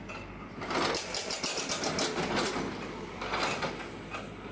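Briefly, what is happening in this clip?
A hydraulic breaker on a Caterpillar backhoe loader hammers rapidly into brick and concrete rubble, over the diesel engine running under load.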